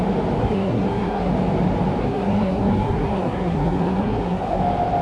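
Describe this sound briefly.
Tokyo Metro 02 series subway car with VVVF inverter control, running, heard from inside the car: a steady rumble of wheels and traction motors.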